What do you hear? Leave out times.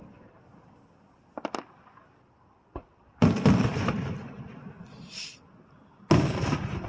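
Aerial firework shells bursting.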